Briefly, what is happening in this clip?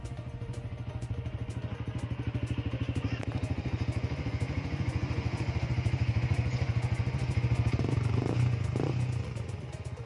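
Yamaha Sniper 150's single-cylinder four-stroke engine running through a Mody5 aftermarket power pipe exhaust, heard close at the muffler outlet as a steady pulsing exhaust note.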